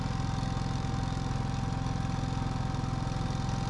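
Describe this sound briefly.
GENMAX GM10500iETC inverter generator's 458 cc single-cylinder OHV four-stroke engine running steadily on propane with no load, eco mode off, with a steady high whine over the engine note.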